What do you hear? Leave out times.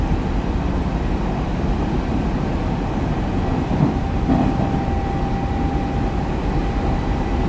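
Hanshin 8000 series electric train running, a steady rumble of wheels on rail.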